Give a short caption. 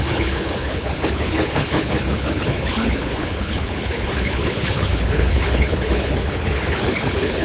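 Freight cars of a mixed freight train rolling past at trackside: a steady rumble and clatter of steel wheels on the rails.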